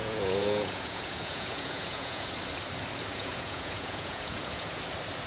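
Steady rushing of running water, an even noise. Near the start a short pitched call or voice sounds for about half a second.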